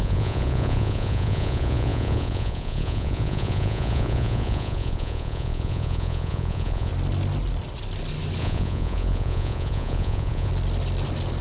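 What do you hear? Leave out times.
Jabiru LSA-55 light aircraft's engine and propeller running at taxi power, heard from inside the cockpit. The engine note rises and falls several times as the throttle is worked.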